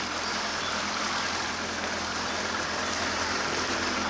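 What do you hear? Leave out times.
Boat outboard motor running steadily at low speed, under a constant hiss of water rushing past the hull and wind.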